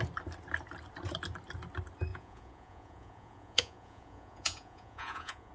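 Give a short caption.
Irregular clicks, knocks and light clatters, like objects being handled.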